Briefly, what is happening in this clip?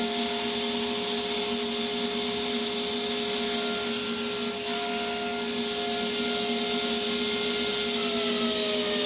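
Table saw switched on and running up to speed, its blade cutting through small wooden end blocks on a crosscut sled several times.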